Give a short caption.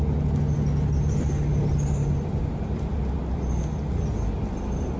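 Ride inside a city bus: a steady low drone from the bus's running gear with road noise.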